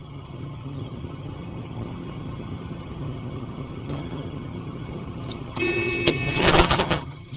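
Car driving with steady engine and road noise; about five and a half seconds in, a car horn sounds briefly, followed at once by a loud, harsh noise lasting about a second.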